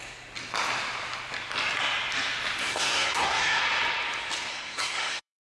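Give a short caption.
Hockey skate blades scraping and carving on rink ice, with sharp cracks of a hockey stick striking a puck in a slap shot.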